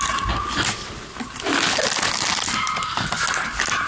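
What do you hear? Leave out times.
Foil-lined crisp packets crinkling and rustling as they are handled, in several bursts.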